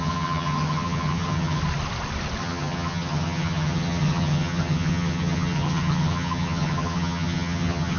汕頭, Bali Dist. - Farmland irrigation waterway
Farmland irrigation waterway, The sound of water, Bird calls, Aircraft flying through
Sony PCM D50